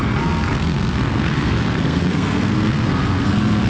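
Motocross bike engines running hard and revving on the track, their pitch wavering up and down.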